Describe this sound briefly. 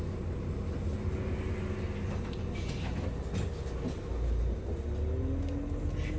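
Bus ride heard from inside: a steady deep engine and road rumble.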